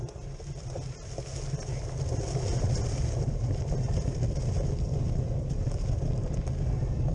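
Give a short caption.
Mountain bike riding fast over a rough dirt trail, heard from a handlebar-mounted camera: a steady, heavy rumble of wind on the microphone and tyres on the ground.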